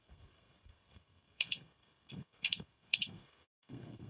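Three clicks of a computer mouse, each a quick double tick, about one and a half seconds in, near three seconds and just after, over near silence.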